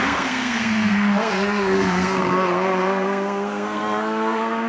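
Small hill-climb race car's engine pulling hard through a bend, holding a mostly steady pitch, with a brief rise and fall just after the start and a step down in pitch about one and a half seconds in.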